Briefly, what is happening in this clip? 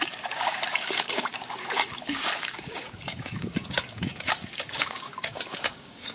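Shallow river water splashing and sloshing around wading legs. After a brief cut, quieter trickling and dripping as a gold pan is dipped and rinsed.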